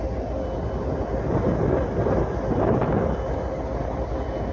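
Freight train rolling past close by: a steady rumble of locomotive and cars on the rails with a faint steady tone, swelling to its loudest a little under three seconds in.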